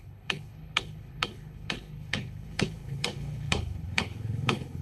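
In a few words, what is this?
hammer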